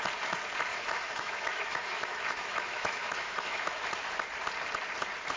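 Audience applauding steadily, with one nearby clapper's sharp claps standing out about three to four times a second.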